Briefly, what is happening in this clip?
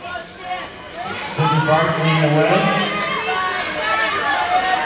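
Speech.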